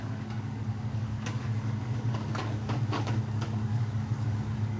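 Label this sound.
gas burner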